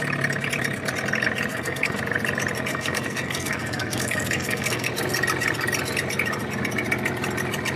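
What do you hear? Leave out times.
Yamaha 15 hp Enduro two-stroke outboard motor running steadily, driving the dinghy under way.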